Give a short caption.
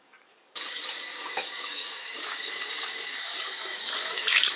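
Bathroom sink tap running, water splashing over hands as they are washed.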